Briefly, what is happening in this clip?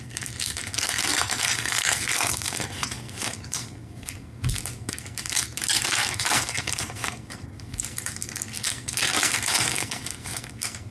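Shiny Panini Donruss Optic basketball card-pack wrappers crinkling and tearing as packs are opened, with cards shuffled onto a stack.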